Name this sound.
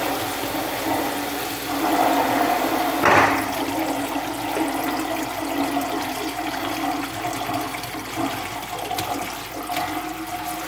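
sink drain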